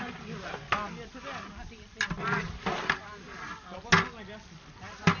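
Long metal ladle stirring chicken curry in a large metal cooking pot, knocking and scraping against the pot's side several times, the loudest knock about four seconds in, over the sizzle of the cooking curry.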